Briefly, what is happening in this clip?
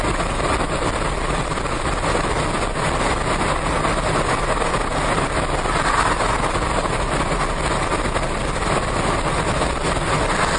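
Loud, steady road and wind noise of a car driving at highway speed, heard from inside the car.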